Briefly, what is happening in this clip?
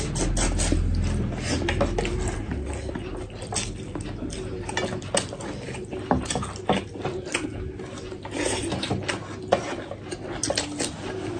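Close-miked eating sounds of two people chewing mutton curry and rice: wet mouth smacks and small sharp clicks throughout.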